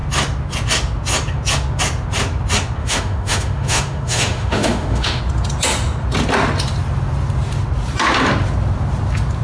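Ratchet with a 5/16 socket clicking in quick even strokes, about four to five clicks a second, as the bolt holding the mower's cover plate is backed out. Then a few knocks and, about seven and a half seconds in, a louder scrape as the cover plate is pulled away.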